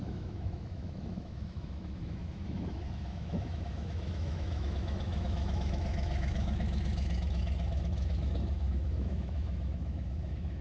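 A car engine running close by with a deep, steady rumble. It grows louder through the middle and eases off near the end, like a car rolling past.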